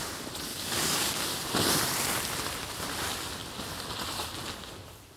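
Tarp fabric rustling and flapping as it is pulled out and shaken open, with one sharp flap about one and a half seconds in. The noise dies away near the end.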